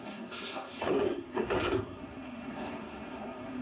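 Plastic cup of a compact nutri blender being set and clicked onto its motor base: a few short knocks and clatters, the loudest two about one and two seconds in.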